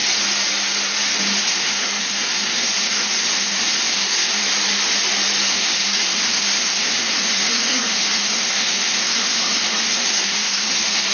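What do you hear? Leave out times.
Sliced onions sizzling steadily in hot oil in a pan, over a low steady hum.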